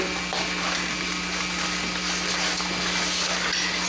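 Classroom room noise on an old camcorder tape: a steady low hum and hiss with a few small knocks and rustles. Near the end a sharp click as the hum cuts off abruptly.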